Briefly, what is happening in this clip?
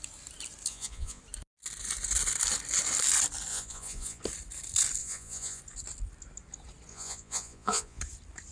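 Food-handling sounds while cooking.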